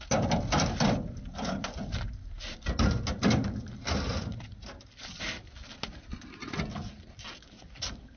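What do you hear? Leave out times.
Irregular knocks and clatter of building blocks being handled.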